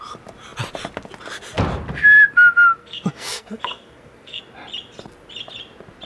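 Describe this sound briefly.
Caged songbirds calling.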